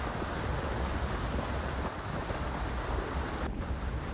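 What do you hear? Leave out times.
Steady rushing noise of wind and rain on an outdoor microphone, with a deep, continuous low rumble underneath.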